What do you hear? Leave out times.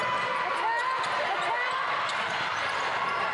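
Basketball dribbled on a hardwood gym court, with players and spectators shouting in a steady din of gym noise.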